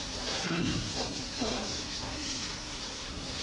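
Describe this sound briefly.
Whiteboard eraser wiping marker off a whiteboard in repeated scratchy strokes.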